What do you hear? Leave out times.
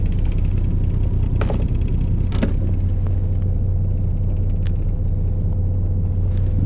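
Fishing boat's engine running at a steady low drone, with a few light clicks from the angler's handling of the tackle.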